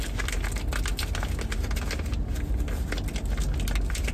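Plastic packets and a clear vinyl zippered organizer pouch crinkling and clicking as small items are pushed into its pockets, over a low steady rumble.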